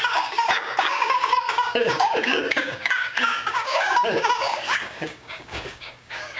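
A baby belly-laughing in long, repeated fits, with a short lull about five seconds in.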